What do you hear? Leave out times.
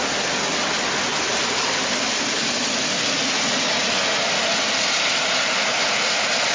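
Claas Jaguar 970 forage harvester chopping corn, its engine and cutterhead running loud and steady, together with tractors pulling silage wagons alongside.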